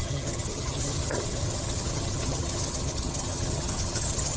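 Chopped vegetables sizzling in oil in a nonstick wok while a wooden spatula stirs and scrapes them across the pan, a steady hiss with occasional short scrapes.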